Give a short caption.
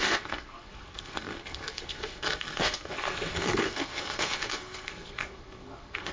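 Packing tape and plastic wrap on a cardboard box being slit with a knife and torn off, and the cardboard flaps pulled open, in irregular bursts of tearing, crinkling and sharp clicks.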